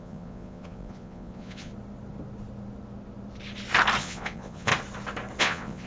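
A sheet of paper picked up and pulled away, rustling and crackling for about two seconds starting about three and a half seconds in, loudest at the start, with a couple of sharper crinkles near the end. A faint steady hum runs underneath.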